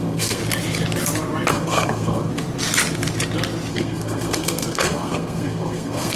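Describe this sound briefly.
Trading cards and their packaging being handled on a table.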